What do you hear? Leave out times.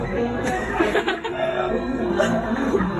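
Chatter of several people's voices in a large, echoing indoor space.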